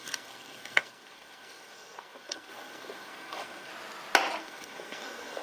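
Scattered sharp knocks and clicks from handling and moving things about, the loudest a single knock a little over three and a half seconds in, over low room noise.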